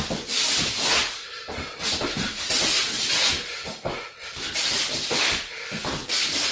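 A boxer's sharp, hissing exhales while shadowboxing hooks, about ten short breaths, often in quick pairs, one breathed out with each punch.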